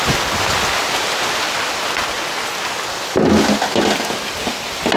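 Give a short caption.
Whole skinned goat carcass set down and handled on a large aluminium platter.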